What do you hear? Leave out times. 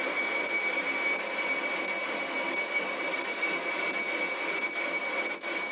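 Metal lathe running steadily, with a steady high whine over its running noise, as it turns a miniature locomotive's tender wheelset and takes a light cut across a wheel tread at a 2-degree cone angle. The cut is to remove a flat spot that a seized axlebox wore into the wheel.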